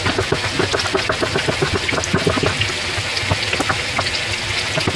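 Chef's knife chopping soaked wood ear mushroom on a plastic cutting board: a quick run of sharp taps against the board, fast for the first couple of seconds, then slower and more scattered.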